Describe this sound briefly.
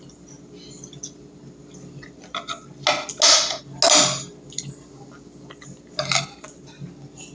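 A person eating fish by hand.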